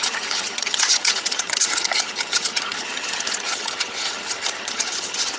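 Paper-wrapped adhesive bandages (band-aids) crinkling and rustling as they are handled and pushed into a fabric pouch: a run of small, quick crackles, thickest in the first half, then thinning out.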